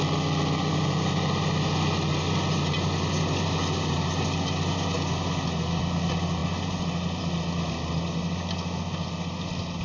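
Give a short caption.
New Holland TM155 tractor's diesel engine running steadily under load as it pulls a five-furrow plough, fading gradually as the tractor moves away.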